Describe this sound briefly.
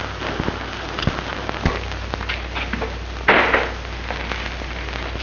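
Worn optical film soundtrack.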